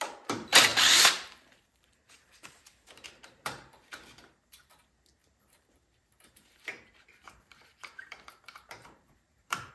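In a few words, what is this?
impact driver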